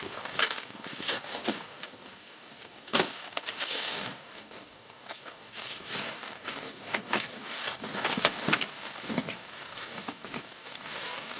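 Snow being dug and packed with a small shovel and gloved hands: irregular crunching and scraping strokes, some sharper and louder than others.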